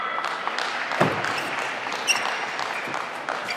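Table tennis rally: the celluloid-type ball clicks sharply off the bats and the table, a few hits about a second apart, over a steady hiss of hall ambience.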